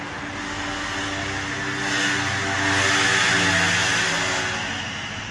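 A passing motor vehicle: its engine and hiss swell to a peak about halfway through and then fade, over a steady low hum.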